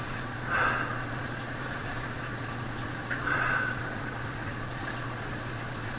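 Steady hiss with a low electrical hum, and faint sniffs at a glass of stout about half a second in and again about three and a half seconds in.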